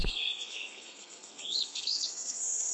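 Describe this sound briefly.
Birds chirping and singing.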